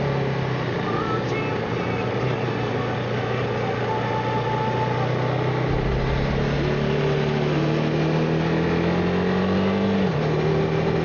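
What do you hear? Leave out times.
Motorcycle engine accelerating on the road.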